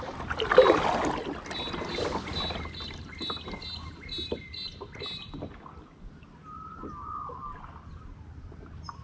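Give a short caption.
Kayak paddle strokes.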